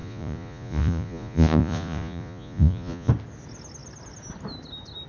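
A few dull knocks and thumps as a person gets up from a chair and moves about, followed near the end by a small bird's quick high trill of repeated notes, then a second, lower trill.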